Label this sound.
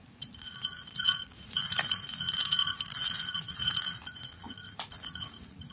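beans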